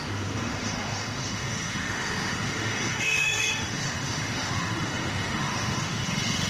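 Steady road traffic noise, with one short vehicle horn toot about halfway through.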